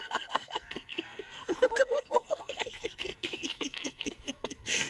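A baby laughing in quick, repeated, high-pitched bursts of giggles.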